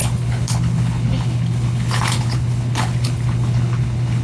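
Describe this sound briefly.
Scattered light clicks and taps of plastic as Mini Brands capsule balls and their tiny toys are handled, about ten in all, over a steady low hum.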